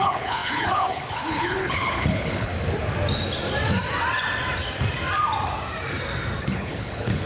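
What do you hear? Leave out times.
Live basketball game sound in a gym: a ball dribbling and bouncing on the hardwood, with players' and spectators' voices echoing in the hall.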